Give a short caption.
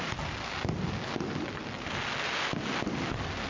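Pyrotechnic fireworks display: aerial shells bursting in quick succession, sharp bangs overlapping with crackle.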